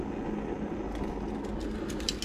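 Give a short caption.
Handheld butane kitchen torch burning steadily with a rushing hiss while it heats a brass alcohol-stove burner for soldering.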